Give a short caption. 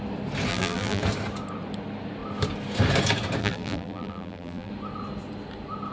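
Stainless steel trays of an electric tray dryer sliding on their runners in two scraping bursts, over a steady low hum.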